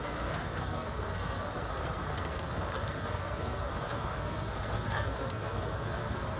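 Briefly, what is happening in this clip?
Steady low rumbling background noise with a faint hum, broken by a few faint scattered clicks.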